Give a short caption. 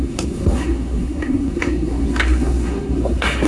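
Cats playing with toys: scattered light taps, scrapes and clatters over a steady hum.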